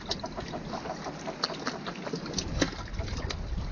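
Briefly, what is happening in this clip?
Wind buffeting the microphone on a small wooden boat at sea, with water moving against the hull and scattered small clicks and knocks.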